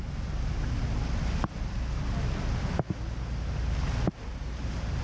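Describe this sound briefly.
Wind buffeting the microphone over the steady low rumble of a tour boat under way, with lake waves washing against the hull. The sound drops out abruptly for an instant a few times.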